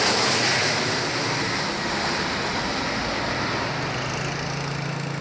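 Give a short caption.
Twin-engine jet airliner on final approach passing low overhead to land.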